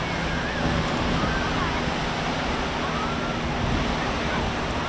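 Ocean surf washing onto the beach, a steady noise, with wind rumbling on the microphone.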